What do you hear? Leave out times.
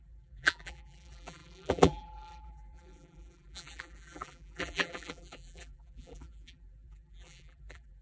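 Handheld corner-rounder punch snapping through paper and card stock, rounding a notebook's corners.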